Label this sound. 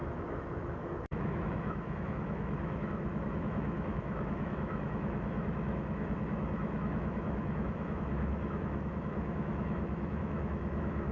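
diesel locomotive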